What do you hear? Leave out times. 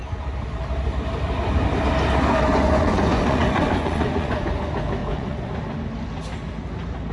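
An Indian Railways OHE inspection car, a self-propelled diesel tower car, running through a station at speed.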